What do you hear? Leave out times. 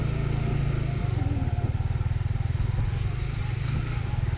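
Honda CB150X's single-cylinder engine running at low speed on an off-road ride across grass, its steady low rumble rising and falling with the throttle.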